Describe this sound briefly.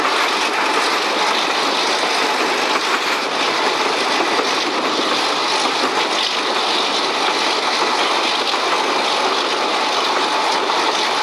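Alco RS-8 diesel locomotive of OSE class A.201 running under power, blowing dark exhaust, heard from a carriage window together with the steady rolling noise of the train's wheels on the rails.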